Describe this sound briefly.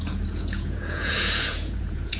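Close-miked chewing of a mouthful of grilled rice with baby squid and petai, with many small wet smacks and clicks and some crunch.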